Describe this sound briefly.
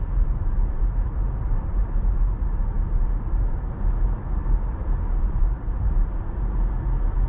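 A car driving slowly, with a steady low rumble of road and engine noise heard from inside the car.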